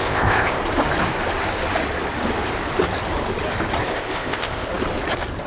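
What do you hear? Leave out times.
Small waves washing and splashing against jetty rocks, a steady rushing hiss, with some wind on the microphone.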